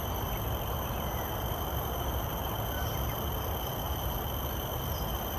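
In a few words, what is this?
insects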